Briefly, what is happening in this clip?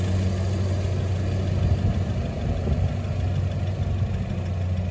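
Komatsu PC200-8 hydraulic excavator's six-cylinder turbodiesel running steadily with a constant low hum while the machine moves and works its arm.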